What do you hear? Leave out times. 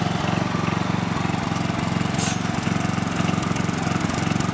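The 12-horsepower Briggs & Stratton engine of a 1987 Simplicity SunRunner lawn tractor running steadily while the tractor drives across a lawn.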